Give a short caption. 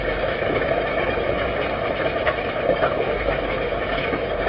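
Red fox eating from a food dish, with faint irregular crunching clicks over a steady droning background noise.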